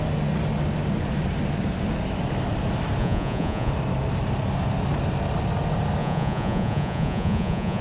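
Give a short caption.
A 650cc sportbike engine revving up.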